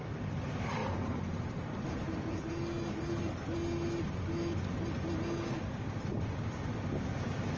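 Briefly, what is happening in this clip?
Road noise inside a moving car: a steady low rumble of engine and tyres.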